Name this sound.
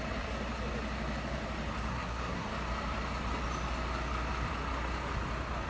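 vehicle engine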